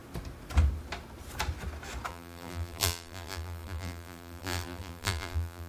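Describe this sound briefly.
Plastic palmrest of a Dell Latitude E6540 laptop being pressed down onto the chassis, its clips snapping into place: a string of irregular clicks and light knocks with soft thumps from the hands pressing.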